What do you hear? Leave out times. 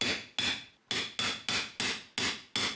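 Hammer blows on a steel hex-shaft bearing punch, driving a needle roller bearing in the bore of a steel gear held in a vise.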